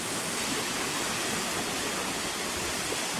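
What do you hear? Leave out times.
Steady rush of water from a partly frozen waterfall and the open stream below it.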